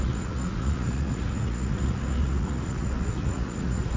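Steady outdoor background: a low rumble with a faint high chirping that pulses evenly, like an insect, and a small click at the very start.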